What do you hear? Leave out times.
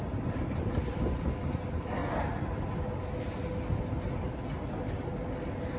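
Steady low rumble of heavy cargo-handling machinery, a crane working a clamshell grab.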